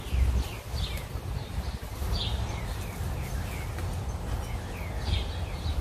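Birds chirping: a run of short, falling chirps repeated throughout, over a low steady rumble.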